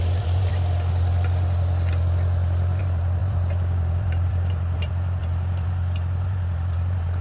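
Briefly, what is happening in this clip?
Farmall A tractor's four-cylinder gasoline engine running steadily under load, pulling a two-bottom plow in first gear without sputtering.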